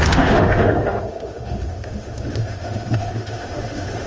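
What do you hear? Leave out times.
Scuba diver breathing through a regulator underwater.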